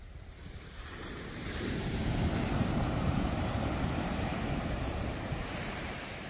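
Surf: a wave breaking and washing up the sand, swelling from about half a second in and fading near the end, with wind on the microphone.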